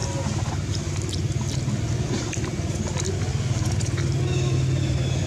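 A motor running steadily, a low hum that grows a little louder about three and a half seconds in, with scattered small clicks over it.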